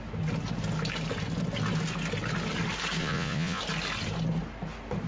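Caustic soda solution, about 2 litres, poured from a plastic bowl into a bucket of nitrosol mixture: a continuous splashing pour that starts about half a second in and eases off near the end.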